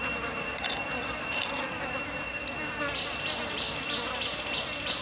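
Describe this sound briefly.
Insects chirping in the forest: a steady high trill throughout.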